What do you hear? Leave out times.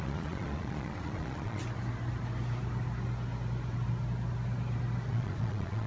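Motorhome air conditioning running with a steady low hum and a soft rush of air. A few faint clicks sound over it.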